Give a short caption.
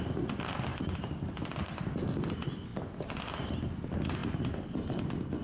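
Neighbourhood fireworks going off nonstop: a dense, overlapping barrage of bangs and crackles from firecrackers and aerial shells.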